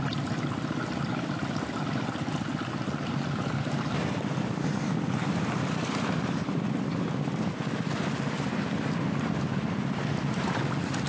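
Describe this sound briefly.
Sea waves breaking and washing up a sandy beach, with wind on the microphone.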